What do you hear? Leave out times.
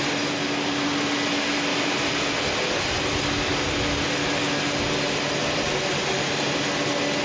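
A large band sawmill cutting lengthwise through a big log.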